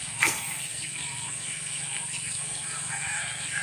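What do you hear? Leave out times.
Birds chirping and calling, many short notes, over a steady high-pitched whine and a faint low hum.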